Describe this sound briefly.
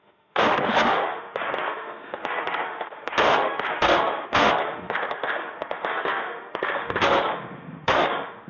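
Semi-automatic pistol fired rapidly in strings of shots, each crack trailing a short echo.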